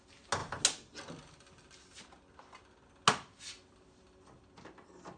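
Jeep Wrangler JK hood being opened: the hood latches unhooked, the hood lifted and set on its prop rod, giving a series of clicks and clunks, the sharpest about three seconds in.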